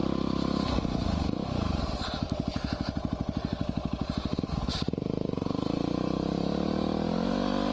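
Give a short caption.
2010 Yamaha WR250R's 250 cc single-cylinder four-stroke engine under way, revving up and down as the rider works the throttle and gears.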